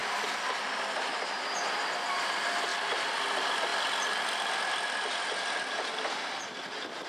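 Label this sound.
train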